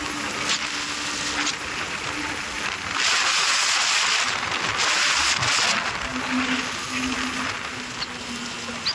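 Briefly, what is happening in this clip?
Wind rushing over the microphone of a motorcycle ridden at speed, with a faint, steady engine drone underneath that comes and goes.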